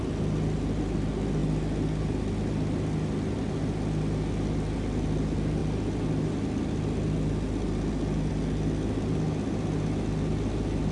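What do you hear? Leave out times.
North American B-25 Mitchell's twin Wright R-2600 radial engines and propellers in cruise flight, a loud steady drone heard from inside the cabin.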